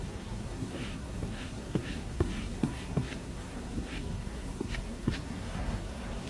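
Soft pastel stick scratching over the painting in short strokes, about two a second, with small ticks, over a low steady hum. A brief hiss comes near the end.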